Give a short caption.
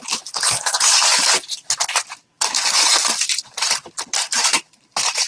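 Foil wrappers of 2018 Bowman Jumbo baseball card packs and the box's cardboard crinkling and tearing as the box is opened, the packs handled and one pack torn open.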